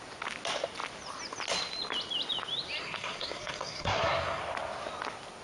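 Footsteps crunching on a dirt road, about two sharp steps a second. A small bird chirps a quick run of short, falling notes midway. About four seconds in comes one sudden loud rushing noise that fades over a second.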